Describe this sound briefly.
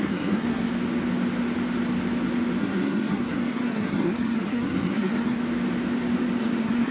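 Steady machine hum over an even hiss, unchanging throughout, with no clicks or strikes standing out.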